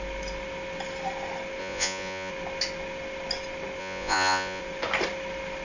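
Whisk and small glass bowl clinking against a stainless steel mixing bowl as butter is tipped and scraped in: about half a dozen sharp clinks, the loudest about three and a half seconds in, over a faint steady hum.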